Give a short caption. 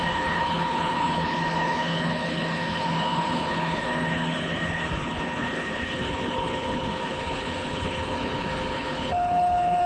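Pool pump's electric motor running on a solar pump controller.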